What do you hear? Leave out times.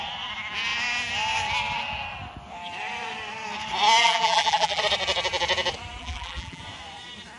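Zwartbles lambs bleating over and over.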